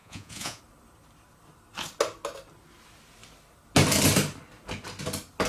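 Hard plastic clicking and clattering as the clear dust case of a Makita cyclone vacuum attachment is unlatched and taken off, in several short bursts with the loudest about three and a half seconds in.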